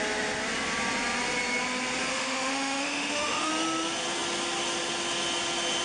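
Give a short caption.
Harbor Freight Atlas 80V brushless cordless leaf blower running as its variable-speed trigger is squeezed gradually from light to heavy. A loud rush of air comes with a motor and fan whine rising steadily in pitch as it speeds up.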